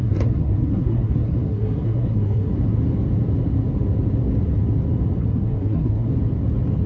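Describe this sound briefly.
Steady cabin rumble of an Airbus A320neo climbing out: engine and airflow noise heard from inside the passenger cabin.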